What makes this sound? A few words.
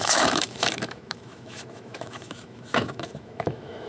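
card wrapper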